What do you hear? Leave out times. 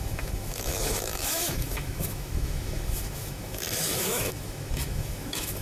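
Zipper on a padded, hard-shell camera carrying case being pulled open in two long runs, with handling rustle from the case.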